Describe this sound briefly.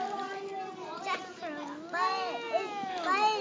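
Young children chattering, their high voices rising and falling in pitch with no clear words.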